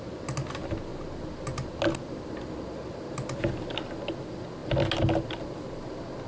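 Scattered clicks from a computer keyboard and mouse. The loudest single click comes about one and a half seconds in, and a quick run of several clicks comes about four and a half seconds in.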